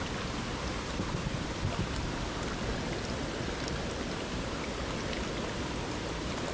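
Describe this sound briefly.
Mountain stream flowing, a steady rush of water over rocks, with a few brief sharp sounds.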